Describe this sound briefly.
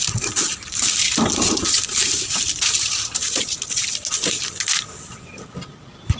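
Soft grass broom sweeping dust across a floor.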